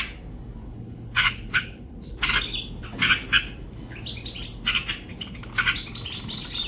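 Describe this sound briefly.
A group of sparrows chirping, with many short chirps in quick runs and a few brief pauses.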